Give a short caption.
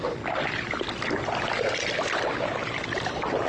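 A hand splashing and sloshing in shallow, muddy tidal water, with irregular wet splashes.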